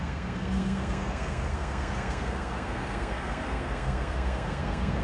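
Steady road traffic on a busy urban road, a continuous low rumble of cars and vans passing.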